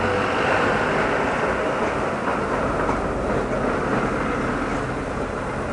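Steady rumble of a passing motor vehicle on the street, slowly fading away.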